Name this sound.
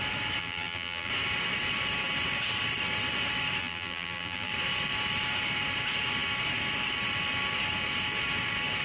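shop machinery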